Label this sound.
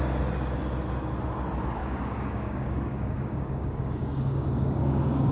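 motorcycle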